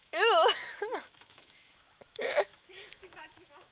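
A child's voice warbling, its pitch wobbling quickly up and down, about a third of a second in, with a shorter warble just after, then a short breathy burst about two and a half seconds in.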